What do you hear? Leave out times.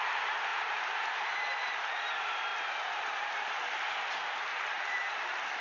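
Football stadium crowd cheering and applauding a goal, a steady wall of noise that holds at an even level throughout.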